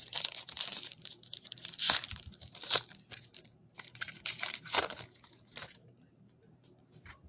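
Foil wrapper of a 2021 baseball trading-card pack torn open and crinkled by hand, in two spells of rustling tearing, the second stopping about five and a half seconds in.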